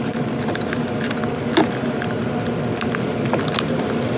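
A rubber door wiring boot being worked by hand back over a plastic door-jamb connector. It makes a handful of light clicks and taps with soft rubbing, the sharpest click near the end, over a faint steady hum.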